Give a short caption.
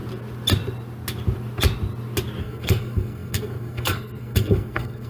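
A handheld needle meat tenderizer pressed again and again into a raw ribeye steak on a plastic sheet.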